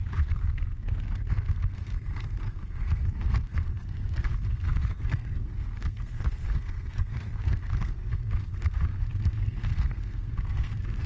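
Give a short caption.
Wind buffeting the microphone in a continuous low rumble, mixed with the noise of tyres rolling over a packed gravel trail while riding along at a steady pace.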